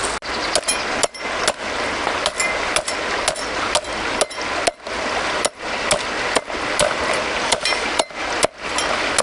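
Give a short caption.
Cleaver chopping a cooked goose, bone and meat, on a round wooden chopping block.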